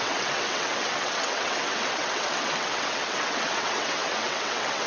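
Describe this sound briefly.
Fast water of a rocky trout stream running over stones in a riffle: a steady, even rush of water.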